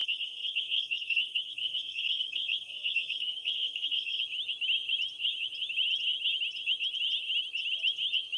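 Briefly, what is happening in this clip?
Dense night chorus of insects, mostly crickets, a continuous high-pitched rapid trilling.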